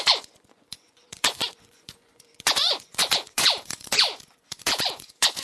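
A run of short metallic tool sounds, about ten in all at uneven spacing, as small 13 mm bolts are worked out of an engine's timing cover.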